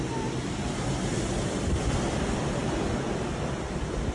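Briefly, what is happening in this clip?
Wind blowing across a phone's microphone over the steady rush of sea water churning along a moving cruise ship's hull.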